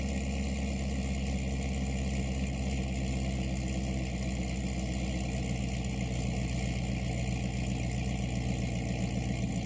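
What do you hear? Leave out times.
C6 Corvette Grand Sport's 6.2-litre LS3 V8, fitted with long-tube headers and not yet tuned, fires on a cold start and settles into a loud, steady high idle from the exhaust.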